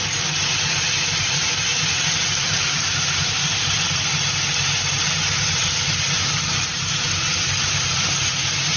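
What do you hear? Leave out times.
Procharger D1-supercharged 363 cubic-inch V8 with a solid roller cam, idling steadily in a Fox-body Mustang.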